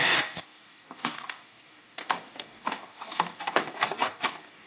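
A loud hiss that cuts off about half a second in, then a series of plastic clicks and knocks as a ROM cartridge is handled and pushed into the cartridge slot of a TRS-80 Color Computer 2.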